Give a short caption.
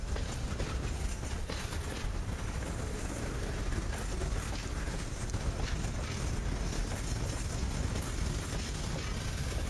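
Freight cars rolling past close by: a steady low rumble of steel wheels on rail, with repeated knocks as the wheels cross rail joints.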